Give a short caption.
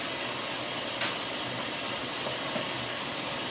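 Top-loading washing machine filling with water: a steady hiss of water running into the tub, with a dozen or so sharp ticks at irregular intervals.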